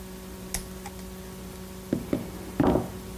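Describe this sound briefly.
Small metal clicks and taps of a carburetor's throttle-linkage rods and spring clips being snapped back into place with pliers and fingers.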